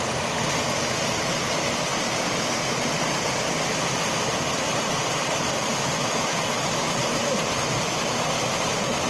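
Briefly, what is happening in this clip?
Steady rush of water pouring out through a sluice gate, an even, unbroken noise.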